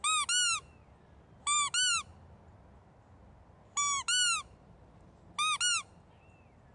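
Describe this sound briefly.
Squeaky dog toy squeezed again and again: short high squeaks that rise and fall in pitch, some single and some in quick runs of three or four.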